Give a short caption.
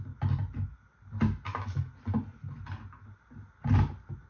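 Plastic parts of a car side-mirror assembly knocking and clicking as they are handled and pressed together while the cover is fitted over the mirror motor.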